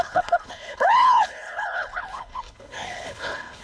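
A rider's high-pitched squeals and laughter: a quick run of giggles, then a long rising-and-falling whoop about a second in, trailing off into more giggling.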